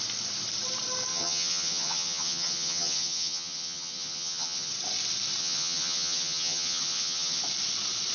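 Food frying in hot oil in a pan, a steady sizzle with a few faint clinks scattered through it.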